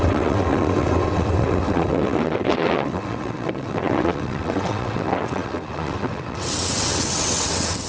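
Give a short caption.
A Class 68 diesel-electric locomotive, 68033, running with a loud, steady deep engine throb and a constant hum, in two stretches split by a brief break.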